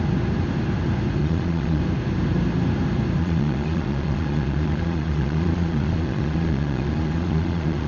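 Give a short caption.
Steady low rumble with a faint constant hum, unchanging throughout: a ship's running machinery.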